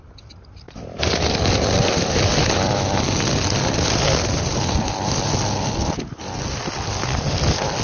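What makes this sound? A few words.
string trimmer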